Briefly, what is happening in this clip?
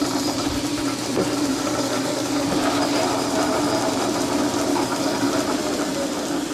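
Belt-driven metal lathe starting up and running steadily with a low hum while a tailstock drill bores into the spinning workpiece.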